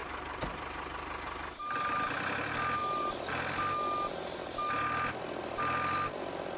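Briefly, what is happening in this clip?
A vehicle engine runs steadily.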